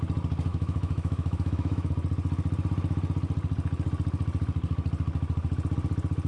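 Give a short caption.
Motorcycle engine running steadily at low speed while the bike is ridden over a rocky dirt trail, heard from on the bike.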